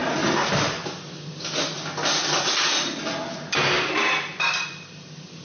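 Plates and cookware clattering on a kitchen counter: a string of clinks, knocks and scrapes as dishes and utensils are handled and set down, ending in a few sharp knocks, the last with a short ring.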